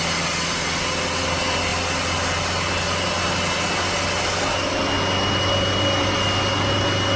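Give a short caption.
Toyota 2KD-FTV 2.5-litre four-cylinder turbo-diesel driving at highway speed.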